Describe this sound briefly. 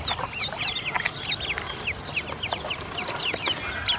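Ducklings peeping continuously: a dense stream of short, high, falling chirps.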